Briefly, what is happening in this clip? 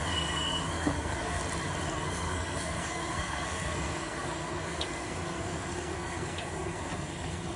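Hot oil sizzling steadily in a large kadai as strips of batter are dropped in by hand and deep-fried into fritters.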